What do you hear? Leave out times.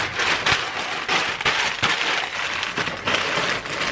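Plastic bubble wrap and cardboard boxes handled during packing.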